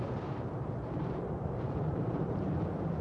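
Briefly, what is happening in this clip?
Distant jet aircraft noise.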